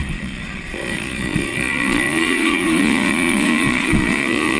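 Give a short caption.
Kawasaki KX250F motocross bike's single-cylinder four-stroke engine, heard close up from on the bike, revving up and dropping back over and over as it is ridden hard around a dirt track.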